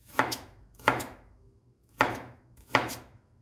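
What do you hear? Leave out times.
A broad-bladed kitchen knife chopping raw chicken breast into cubes on a cutting board.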